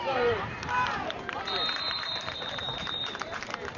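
A whistle blown on a football field: one long, steady, shrill blast that starts a little under two seconds in and lasts about a second and a half. It follows shouting voices and comes over short, sharp clicks.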